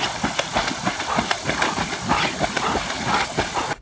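A quick, irregular clatter of knocks and clicks, many per second, like hooves or feet on a hard surface.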